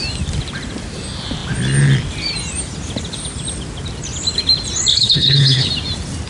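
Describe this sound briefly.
Songbirds singing and chirping.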